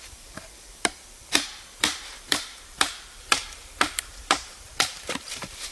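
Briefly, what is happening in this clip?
Wood being chopped.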